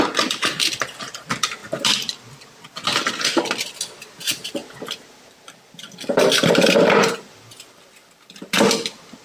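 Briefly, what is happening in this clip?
Clinks, clicks and rattles from hands and a screwdriver working on a small plastic speaker box while taking apart its burnt-out driver. They come in short irregular bursts.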